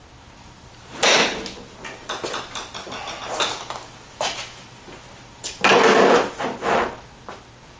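A golf club strikes a ball off a hitting mat with a sharp whack about a second in. Footsteps and small knocks follow, then a louder half-second clatter about five and a half seconds in, and a few more light knocks.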